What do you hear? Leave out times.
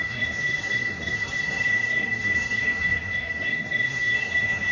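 Freight cars of a Canadian Pacific train rolling through a level crossing: a steady rumble and clatter of wheels on the rails, with the crossing's warning bell ringing steadily over it.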